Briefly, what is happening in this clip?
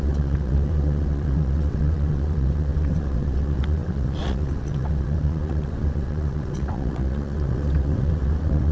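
Amtrak California Zephyr passenger train running, heard from inside the coach as it rolls across a steel river bridge: a steady low rumble of wheels on track.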